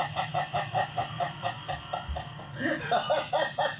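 A voice laughing in a long, rapid, even run of short syllables, about five a second, with a louder stretch about three seconds in, over a low steady hum.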